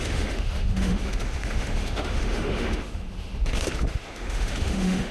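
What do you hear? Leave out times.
Mountain bike descending a dirt singletrack at speed: a steady rumble of tyres and frame over the trail.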